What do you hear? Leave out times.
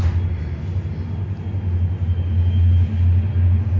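Low, steady rumble of a diesel freight train, the Ohio Central's locomotives running nearby in the dark.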